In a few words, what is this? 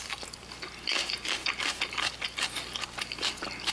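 chewing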